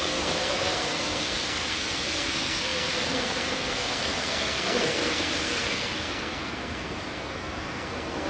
Rijeka, Croatia, Kantrida, SwimingPool - OpeningDays